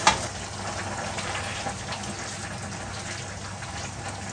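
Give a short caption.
Raw chicken pieces dropping into a kadai of simmering onion-tomato masala.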